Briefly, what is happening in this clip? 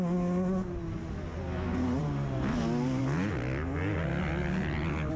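Close-up sound of a TM 125 MX two-stroke motocross engine under hard riding. Its pitch climbs and drops several times as the throttle is opened and rolled off through the gears.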